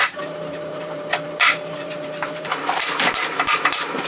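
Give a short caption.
Pneumatic brad nailer work on MDF.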